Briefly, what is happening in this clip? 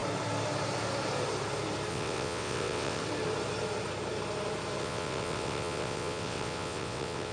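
Heavy diesel engines of loaded six-wheel dump trucks and a CAT excavator running.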